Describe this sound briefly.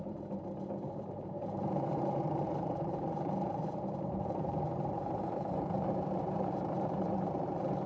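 Jones sewing machine running under its electric motor, driving the bobbin winder pressed against the wheel as thread winds onto the bobbin.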